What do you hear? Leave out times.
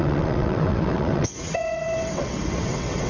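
Inside the cabin of a KiHa 66 diesel railcar, the engine idles steadily.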